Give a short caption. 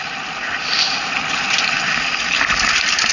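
Mountain bike rolling fast down a dirt forest trail: steady tyre and riding noise with frequent sharp rattles and knocks from the bike as it goes over bumps and roots.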